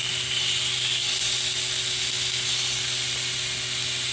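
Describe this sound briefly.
Vegetables sizzling on the hot ribbed nonstick plate of a Starfrit Rock smokeless electric grill.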